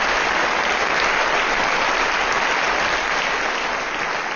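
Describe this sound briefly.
Audience applauding, steady and loud.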